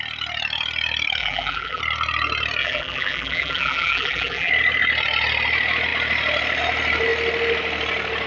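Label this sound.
tractor engine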